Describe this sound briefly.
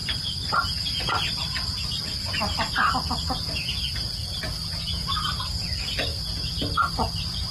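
Chickens clucking.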